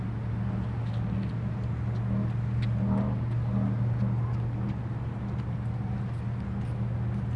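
A steady low engine hum at a constant pitch, with a few faint clicks above it.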